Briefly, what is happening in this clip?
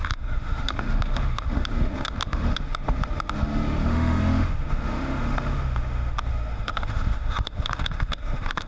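Dirt bike engine running hard on a rough trail, its note rising and falling over and over as the throttle opens and closes. Constant clatter and sharp knocks come from the bike jolting over the rocky ground.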